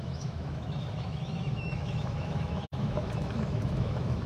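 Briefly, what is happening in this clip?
Small birds chirping in quick short calls over a steady low rumble.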